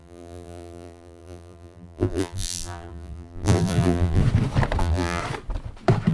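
Cardboard box of a radio-controlled truck kit being opened: a sharp click about two seconds in and a brief scrape, then a few seconds of rustling, scraping and light knocks as the lid comes off and the packed contents are handled.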